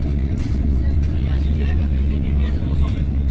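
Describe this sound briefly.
Express passenger train running at speed, heard from inside the coach: a steady low rumble of wheels and running gear on the track that holds even throughout.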